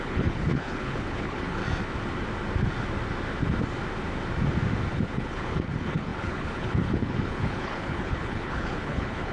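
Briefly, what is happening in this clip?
Wind buffeting the microphone in irregular gusts over a steady low background rumble.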